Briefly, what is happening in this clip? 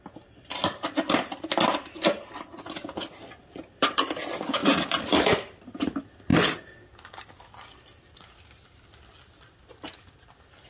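A new rubber inner tube and its packaging being handled.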